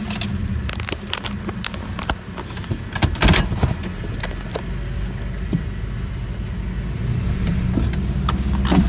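Heard from inside a car rolling into a D&S Super 5000 automatic car wash bay. The car runs with a low steady hum, with a few sharp clicks and a louder knock about three and a half seconds in. Near the end comes a rising hiss as the wash's water spray starts up.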